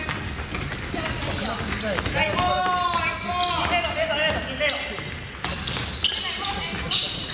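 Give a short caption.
A basketball bouncing repeatedly on a wooden gym floor, with players' shouts and calls echoing around a large gymnasium.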